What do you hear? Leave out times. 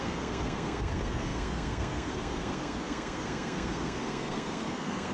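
Surf breaking and washing up a flat sandy beach, a steady hiss of noise, with wind buffeting the microphone in uneven low rumbles.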